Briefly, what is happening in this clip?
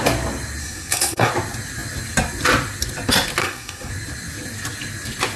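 Metal ladle stirring chickpeas and vegetables in water in a stainless-steel pot, knocking and clinking against the pot's sides in a string of separate sharp clinks.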